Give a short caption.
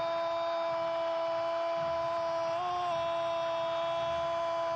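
Football commentator's long, held 'goooool' cry at a steady pitch.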